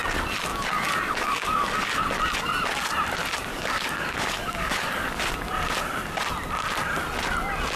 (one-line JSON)
{"title": "Riverside Walk by Hammersmith Bridge, London, UK", "date": "2016-08-18 10:53:00", "description": "Walk along the Riverside Path by the River Thames in Hammersmith / Barnes. Sounds of walking, water and other birds, walkers, human conversation, bicycles, light aircraft. Recorded on Zoom H5 with built-in stereo mics.", "latitude": "51.49", "longitude": "-0.23", "altitude": "6", "timezone": "GMT+1"}